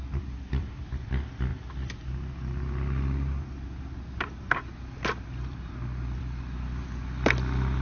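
Hands splashing and squelching in shallow muddy water, with several sharp slaps and clicks, the loudest about seven seconds in. Under it runs a steady low droning hum that drops out now and then.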